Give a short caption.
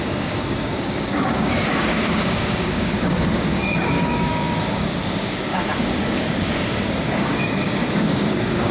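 Steady machinery noise in a large, echoing factory hall, with short whining tones that come and go and a few louder knocks.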